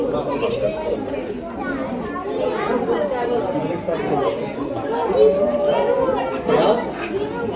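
Indistinct chatter of several people's voices, overlapping and continuous, with no single clear speaker.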